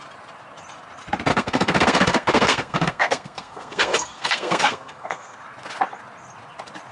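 Finger-jointed wooden drawer side being pushed onto its mating fingers by hand in a dry fit: a quick run of rapid wooden knocks and rattles lasting about a second and a half, followed by scattered single wooden taps and clicks as the parts are handled.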